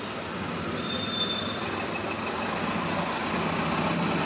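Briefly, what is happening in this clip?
Busy city road traffic heard from an open-sided auto-rickshaw: a steady din of engines, with motorcycles running close alongside.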